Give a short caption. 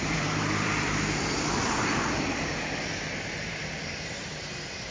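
Airbus A321 airliner's twin jet engines, loud as the aircraft passes low overhead on final approach.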